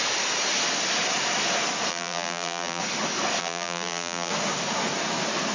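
Pressure washer jet spraying water onto a car wheel and tyre, a steady hiss, rinsing the soap off. It cuts off suddenly at the end.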